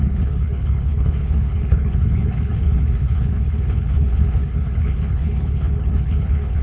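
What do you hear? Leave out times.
A steady low rumble that stays even throughout, with no sharp cracks or claps.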